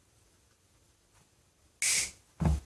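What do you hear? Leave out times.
Side cutters snipping the ends off a soldered copper wire link.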